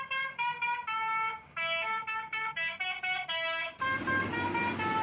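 Multi-tone "telolet" horn playing a quick tune of short notes stepping up and down in pitch. About four seconds in, traffic noise comes in under it as the horn keeps sounding.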